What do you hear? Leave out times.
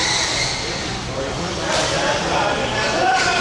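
Radio-controlled cars running on an indoor off-road track: electric motor whine and tyre noise that come and go as the cars pass, over a murmur of voices in a large hall.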